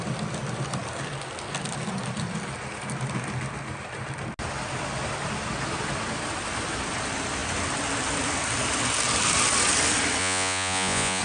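Model train passenger cars rolling along the track: a steady whirring rattle of small wheels and motor, with a brief break about four and a half seconds in, growing louder around nine and a half seconds in as the cars pass close.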